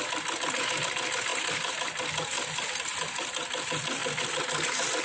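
Hand-operated sewing machine stitching: a rapid, even run of mechanical ticks as the needle works through cloth.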